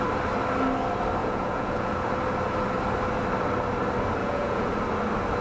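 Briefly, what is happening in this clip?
BMW 325i's 2.5-litre straight-six pulling at speed, heard from inside the car with steady road and tyre noise.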